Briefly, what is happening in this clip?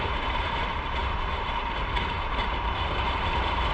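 Motorcycle being ridden at a steady speed: an even engine drone mixed with wind and road rumble, with no change in pace.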